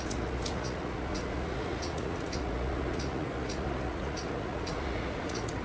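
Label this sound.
ticking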